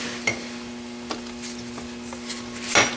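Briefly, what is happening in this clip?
Light metallic clicks and taps of snowmobile rear-suspension parts being handled as a shaft and washers are fitted through the shock's mounting eye.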